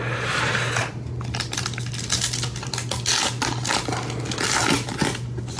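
Foil wrapper of a Topps Chrome baseball card pack being torn open and crinkled, in a run of sharp crackles. It opens with a short rubbing hiss as the pack is slid out of the box.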